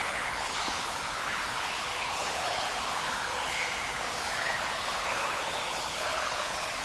Audun-le-Tiche, France - The inclined hopper
In an undeground mine, an inclined hopper. There's 4 meters deep water and there's a deep mine ambience.